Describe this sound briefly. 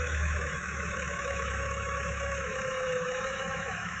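Farm tractor's diesel engine running steadily as the tractor pulls a tillage implement through loose soil.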